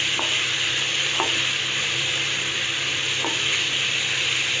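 Chopped carrot, capsicum and onion sizzling in hot oil in an aluminium kadai while a wooden spatula stirs them, a steady frying hiss. Three light knocks of the spatula against the pan stand out, about a second apart early on and again near the end.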